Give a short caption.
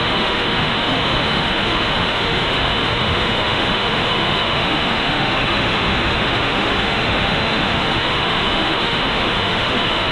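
Electric Blade 400 RC helicopter in flight, heard from its onboard camera.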